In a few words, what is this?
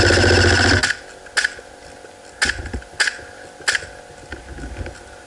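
airsoft gun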